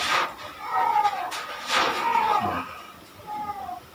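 A cat meowing faintly: three drawn-out meows, each rising and then falling in pitch, about a second apart. Soft breathy rustles come at the start and about two seconds in.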